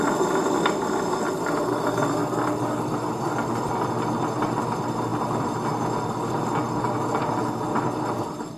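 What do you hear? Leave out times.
Ultra Micro 1.75-litre tabletop wet grinder running empty: its motor drives the stainless-steel drum round against its two grinding stones, making a steady hum and rumble with a light scatter of clicks.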